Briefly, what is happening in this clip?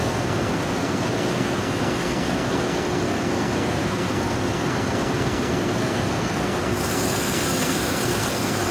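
JR 115 series electric train pulling away from a station.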